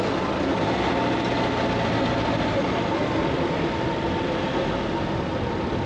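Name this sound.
motor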